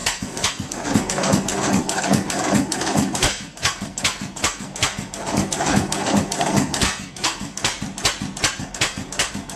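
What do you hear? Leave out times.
3 1/2 HP Gould, Shapley & Muir hit-and-miss gas engine running, with a fast, even clicking and ticking and louder beats at regular intervals.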